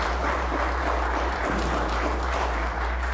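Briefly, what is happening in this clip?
Congregation applauding in welcome.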